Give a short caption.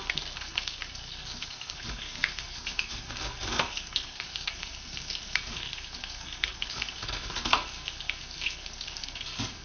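Chicken frying slowly in oil in a pan, a steady sizzle with crackles.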